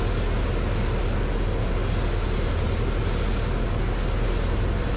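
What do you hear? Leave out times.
Steady drone of a Zenith CH 750 Cruzer light aircraft's engine and propeller with airflow noise, heard inside the cockpit on final approach with flaps fully down.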